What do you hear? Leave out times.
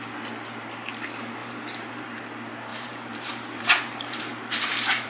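Hand-eating sounds: faint wet mouth clicks from chewing.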